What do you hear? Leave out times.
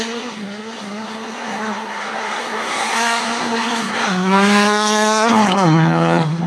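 Subaru Impreza WRX STI Spec C's turbocharged EJ20 flat-four, fitted with equal-length headers, accelerating hard through the gears.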